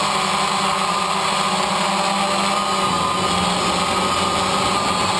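DJI Phantom quadcopter in flight, its four electric motors and propellers giving a steady, loud buzzing whine with a slight waver in pitch.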